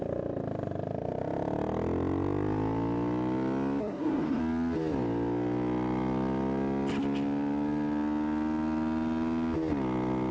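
Motorcycle engine pulling away through its loud exhaust, revs climbing. It shifts up about four and a half seconds in and again about nine and a half seconds in, each shift a quick drop in pitch, then runs steadily.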